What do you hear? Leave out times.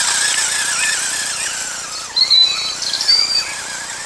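Traxxas 1/16 Summit radio-controlled truck's electric motor and gears whining in bursts as it is driven, the pitch rising and falling with the throttle.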